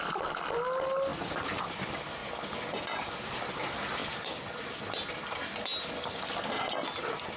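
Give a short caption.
Cooking-pot and water sounds while porridge is made.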